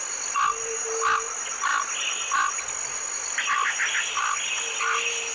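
Comb duck calling: a series of about seven short calls, roughly one every two-thirds of a second, with a quick run of rapid clicks about three and a half seconds in. A steady high-pitched whine runs underneath.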